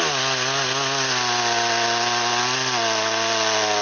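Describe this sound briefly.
Chinese 52cc two-stroke chainsaw with an 18 inch bar and a cheap chain cutting through willow logs, the engine pitch dipping and recovering as it loads up in the cut.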